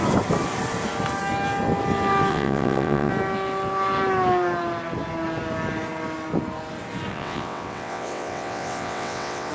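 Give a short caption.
Electric motor and propeller of a 59-inch RC biplane in flight: a steady whine that rises and falls in pitch several times as the throttle changes and the plane passes.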